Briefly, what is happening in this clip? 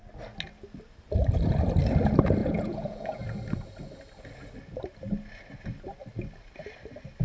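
Heard underwater.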